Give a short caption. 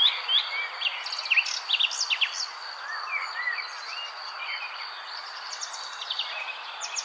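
Birds chirping and singing over a steady, high-pitched insect trill, like a nature ambience track.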